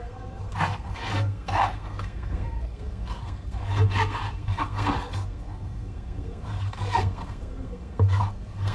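Knife slicing through raw buffalo meat against a cutting board: irregular rasping strokes that come in clusters, the busiest run about halfway through.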